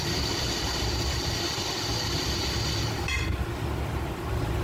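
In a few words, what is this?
air motor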